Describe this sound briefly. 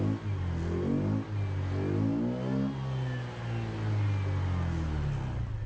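Honda ADV 150's single-cylinder scooter engine on its factory exhaust, revved hard from idle: three quick blips, a held rev that drops back to idle.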